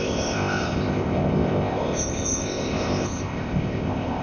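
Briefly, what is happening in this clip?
E1 series Max double-decker Shinkansen rolling slowly out along the platform, its wheels squealing high and on and off over a steady running rumble.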